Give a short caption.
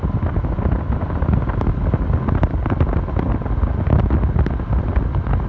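Steady wind rumble on the microphone of a moving motorbike, mixed with its engine and road noise.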